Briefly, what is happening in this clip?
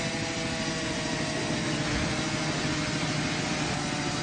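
Sawmill band saw running and cutting lengthwise through a log: a steady rasping of the blade through the wood.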